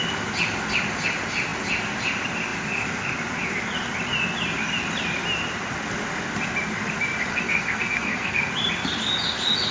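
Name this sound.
bird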